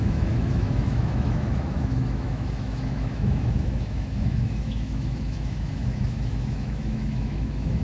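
Low, steady rumble of a pontoon boat under way: the outboard motor running, mixed with wind and water noise.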